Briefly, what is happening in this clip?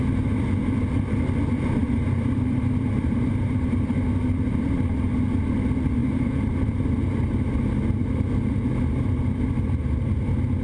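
Twin Pratt & Whitney PT6A-135A turboprops of a Beechcraft King Air C90GTx at takeoff power, heard inside the cockpit: a loud, steady propeller drone through the takeoff roll and climb-out.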